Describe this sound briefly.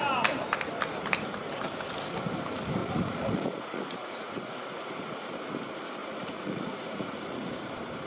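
Outdoor ballpark ambience: a steady wash of wind on the microphone and distant background noise.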